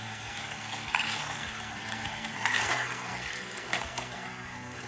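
Hot Wheels electric slot cars running on the plastic track: a steady motor whir and hum, with a few sharp plastic clicks and clatters, the loudest about three seconds in.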